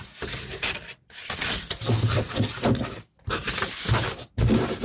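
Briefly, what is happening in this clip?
Close, crackling rub and rustle of a sheet of paper being handled and brushed by a hand, broken by three brief dropouts to silence.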